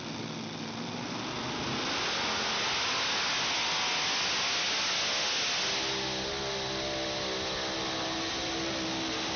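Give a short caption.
Multi-engine modified pulling tractor's engines idling with a steady rumble.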